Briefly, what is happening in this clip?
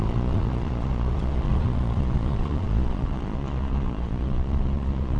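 Car driving on the road: steady engine and tyre rumble.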